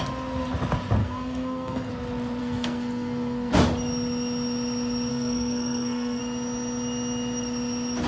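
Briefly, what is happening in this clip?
Ez-Pack Apollo rear loader garbage truck running its packer: the engine speeds up to a steady raised idle to drive the compaction cycle.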